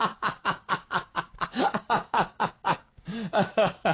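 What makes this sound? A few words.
laughter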